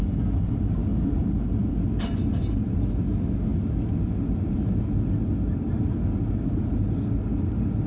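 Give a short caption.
Cabin noise of an airliner on its landing roll.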